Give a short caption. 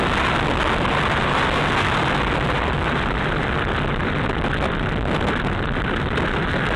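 Steady, loud rush of wind buffeting the built-in microphone of a rear-facing bike-light camera while cycling, mixed with road and tyre noise.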